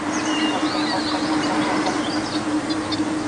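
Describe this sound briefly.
Riverside ambience of small birds chirping and calling in scattered short notes over a steady low hum.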